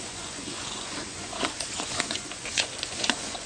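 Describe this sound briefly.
Domestic cat purring, with scattered short clicks and rustles as the cat grapples with a hand on a blanket.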